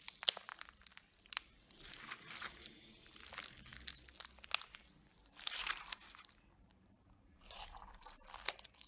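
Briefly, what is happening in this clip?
Foam-bead slime squeezed and kneaded by hand, its beads crackling and popping in bursts of crunchy clicks, with short pauses between squeezes.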